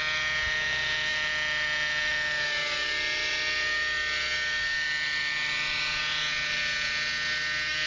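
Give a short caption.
Thunder Tiger 30 nitro RC helicopter's small glow engine and rotor running steadily in a hover, the pitch wavering slightly.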